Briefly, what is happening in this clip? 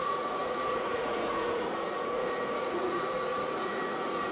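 Upright vacuum cleaner switched on after a few clicks.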